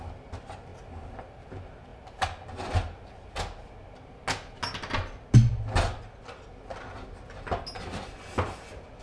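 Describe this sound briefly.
Irregular plastic clicks, scrapes and snaps as a pick tool works loose the retaining clips of a power socket in a plastic dash trim bezel.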